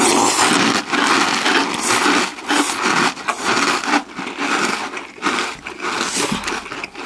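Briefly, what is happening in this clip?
Two people chewing mouthfuls of Oreo O's chocolate cereal in milk close to the microphone: rapid, continuous crunching, the cereal lightly soaked and still crisp.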